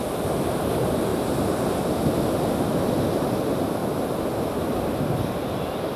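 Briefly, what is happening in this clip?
Ocean surf breaking on a sandy beach: a steady rushing wash that swells and eases as waves come in.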